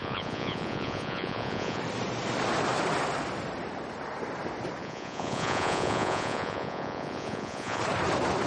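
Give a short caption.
Ocean surf.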